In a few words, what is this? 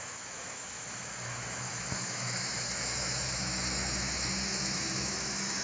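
flowing water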